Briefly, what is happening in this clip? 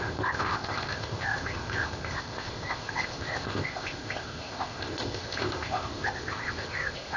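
A flock of white domestic ducks calling together.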